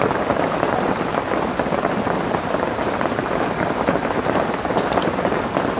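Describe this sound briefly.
Steady rain falling on surfaces, a dense even hiss.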